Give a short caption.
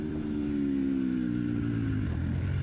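Motocross bike engine being ridden hard, its pitch rising and falling over and over as the rider works the throttle and gears.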